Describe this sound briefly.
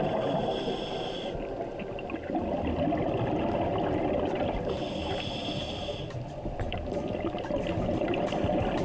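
Scuba diver breathing through a regulator underwater.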